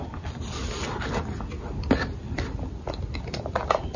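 Rustling of a fabric dust bag as its flap is opened and a small monogram-canvas pouch is slid out, with scattered light clicks and taps from handling.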